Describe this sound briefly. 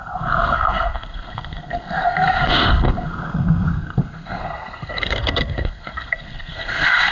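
Creek water heard underwater through a submerged GoPro's waterproof housing.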